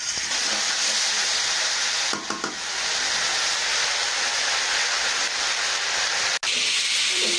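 Vegetables sizzling and hissing in a karahi over a fire, with a steady loud hiss as steam rises from the pan and a few scrapes of the stirring spoon against the pan about two and a half seconds in. The hiss grows stronger after a brief dropout near the end.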